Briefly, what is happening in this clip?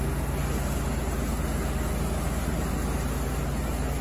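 Engine of a Cook's MP-32 portable bandsaw mill running steadily.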